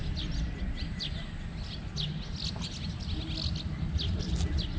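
Small birds chirping: many short, high chirps scattered through, over a low steady rumble.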